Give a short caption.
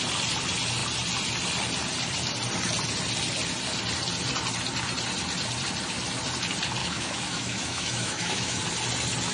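Water running steadily from a bathtub spout and splashing into the tub.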